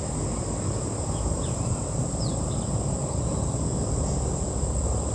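Steady high-pitched chorus of crickets over a low rumble, with a few faint short chirps.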